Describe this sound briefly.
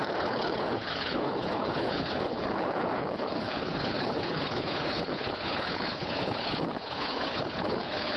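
Scania 144L 530's V8 diesel engine running steadily, heard close to its side exhaust outlet, with wind buffeting the microphone.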